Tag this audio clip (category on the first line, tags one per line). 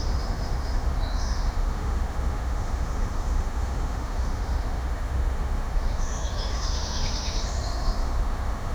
Soundscapes > Nature
nature
soundscape
natural-soundscape
phenological-recording
field-recording
alice-holt-forest
raspberry-pi
meadow